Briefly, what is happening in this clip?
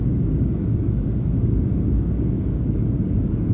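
Passenger airliner cabin noise in flight: the steady low rumble of the engines heard from inside the cabin.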